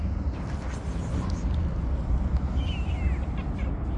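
Low steady rumble of outdoor street background, with a short, high, wavering call about three seconds in.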